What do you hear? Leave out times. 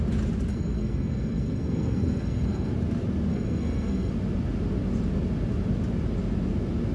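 Interior of a Transjakarta city bus driving along a road: a steady low rumble of engine and road noise, with a faint whine that rises and falls in pitch.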